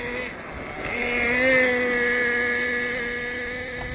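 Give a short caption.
Nitro two-stroke glow engine of an HPI MT2 radio-controlled stadium truck running and revving as the truck drives over rough ground, its pitch rising and falling with the throttle.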